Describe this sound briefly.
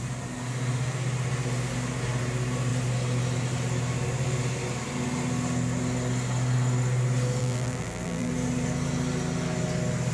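Riding lawn mower's engine running at a steady drone while mowing, its hum swelling and easing slightly as the mower moves about the yard.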